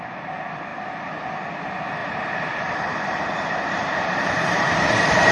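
JR Freight EF210 electric locomotive hauling a container freight train, approaching and growing steadily louder, with two steady high tones over the running noise that strengthen near the end.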